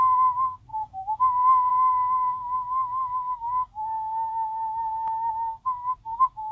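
A man whistling a slow tune through pursed lips, in long held notes with a slight waver and short breaks between them. The notes drop a little lower in pitch about halfway through.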